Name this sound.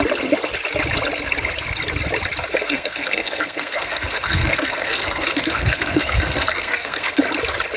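stream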